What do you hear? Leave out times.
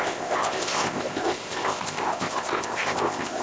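Several large dogs and people pushing through leafy undergrowth: a continuous rustle and brushing of leaves and stems with scattered snaps and footfalls.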